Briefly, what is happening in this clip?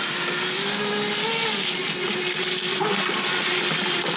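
Radio-controlled jet boat running laps on the water: its motor and jet pump whine, the pitch rising and falling as the throttle changes, over a hiss of water spray.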